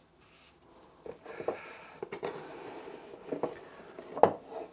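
Hands handling a cardboard gift box and its foam insert: soft rubbing and a few light knocks, the loudest about four and a half seconds in.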